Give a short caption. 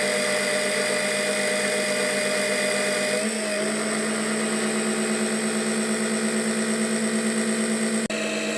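A 12-volt electric oil extractor pump switched on.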